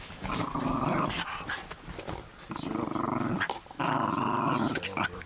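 Small terrier-type dogs play-fighting, growling in several long, rasping growls about a second each with short breaks between them.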